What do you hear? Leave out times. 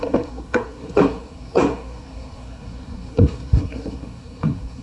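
A 1986 Pontiac Trans Am's plastic tail lamp housing knocking and clicking against the car body as it is worked into place by hand.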